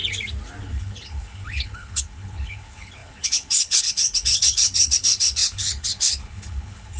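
Small caged parrots calling: scattered high chirps, then about halfway through a loud, rapid run of shrill squawks, about ten a second, lasting roughly three seconds.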